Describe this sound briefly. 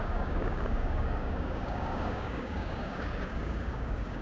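City street traffic played backwards: steady road noise.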